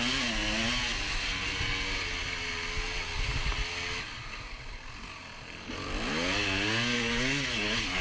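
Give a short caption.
KTM 250 EXC two-stroke dirt bike engine revving hard, its pitch rising and falling over and over as the rider works the throttle and shifts gears.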